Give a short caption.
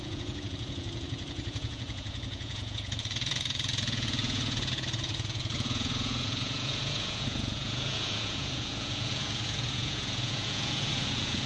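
Honda Rancher 420 ATV engine running steadily while riding along a dirt trail.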